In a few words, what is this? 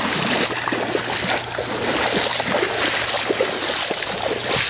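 water splashing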